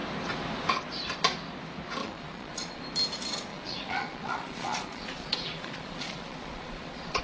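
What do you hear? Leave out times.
Hand tools and metal fittings clinking and tapping as they are handled, in scattered light knocks, some with a brief metallic ring.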